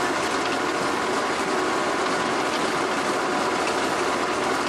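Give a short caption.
Small tractor's engine running steadily, heard close from the driver's seat, as the tractor pulls a furrowing plow through the soil, with mechanical rattle from the machine.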